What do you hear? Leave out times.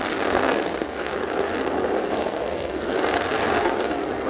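Mitsubishi F-2 fighter's single F110 turbofan running at full afterburner on the takeoff roll and climb-out: a loud, steady jet roar.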